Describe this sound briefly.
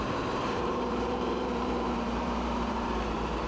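Engine and road noise of a 4x4 motorhome truck driving, heard from inside the cab.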